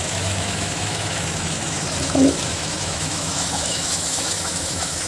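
Tomato-onion masala frying in a pan with a soft, steady sizzle as spices are stirred into it with a wooden spatula. One brief louder knock about two and a half seconds in.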